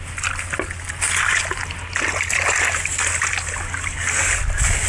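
Feet squelching and sloshing through wet mud and shallow puddle water, with small crackles and splashes and one sharp click about a second in.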